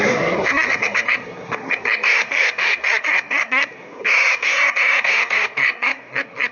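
Mankoff Pioneer-series two-reed plastic duck call blown as duck quacks. A quick run of short quacks comes first, then a longer note a little past four seconds in, then more short quacks spacing out and stopping about a second before the end.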